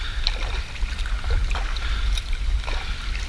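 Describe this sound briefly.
A kayak being paddled: small splashes and drips of water off the paddle, with scattered light clicks, over a steady low rumble.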